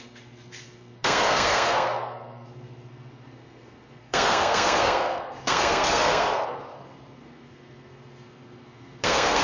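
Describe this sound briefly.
Gen 4 Glock 17 9mm pistol firing in seven loud groups, mostly quick pairs.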